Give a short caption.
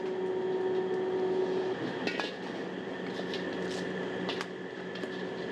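Metal wok ladle knocking and scraping against a wok as noodles are stir-fried over a charcoal stove, with irregular sharp clanks.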